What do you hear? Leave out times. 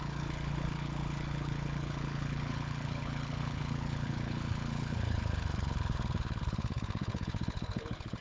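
Yanmar MT3e mini tiller's small engine running steadily under load while its rotating tines churn dry soil.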